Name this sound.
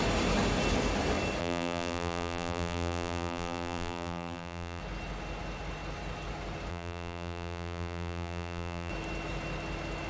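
diesel locomotive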